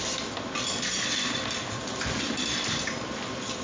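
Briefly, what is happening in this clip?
Plastic snap clips of an HP 245 G8 laptop's case clicking sharply one after another as a plastic card is worked along the seam between the keyboard deck and the bottom cover.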